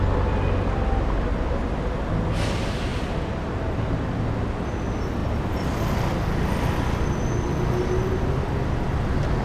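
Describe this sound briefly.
Steady city road traffic: vehicles running past in a low, even noise.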